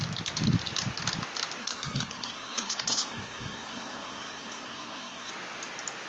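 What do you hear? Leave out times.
Computer keyboard being typed on.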